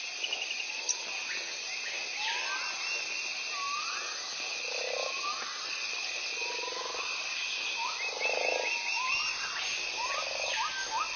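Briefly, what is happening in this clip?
Forest ambience.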